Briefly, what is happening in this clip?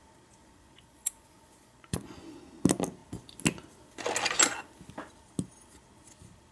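Small metal clicks and clinks of a brass padlock cylinder and hand tools being handled on a rubber bench mat as the picked lock is taken apart.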